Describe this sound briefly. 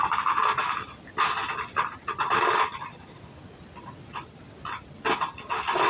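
Small hand tools and screws being handled on a workbench.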